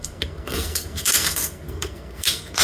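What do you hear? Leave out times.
Plastic wrapping and cardboard of a product box being handled during unboxing: scattered clicks and crinkles.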